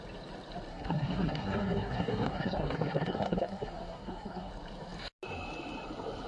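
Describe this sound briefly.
Scuba regulator breathing underwater.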